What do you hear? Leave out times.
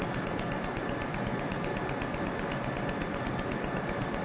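ALPHA LASER pulsed laser welder firing as it lays a bead with 0.3 mm filler wire: a fast, even ticking, each laser pulse a sharp tap on the metal.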